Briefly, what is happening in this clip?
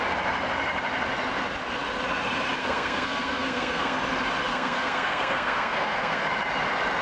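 Freight trains running past on the track.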